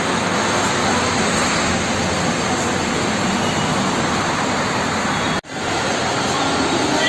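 Steady, loud outdoor rushing noise with a faint low hum underneath, dropping out for an instant about five and a half seconds in.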